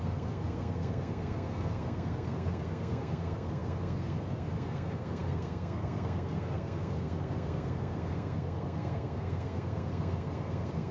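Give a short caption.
Steady low rumble of a vessel's engine under way, mixed with wind and water noise.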